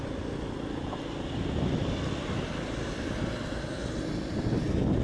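Bajaj CT100's small single-cylinder four-stroke engine running at a steady cruise, heard under wind rushing over the microphone.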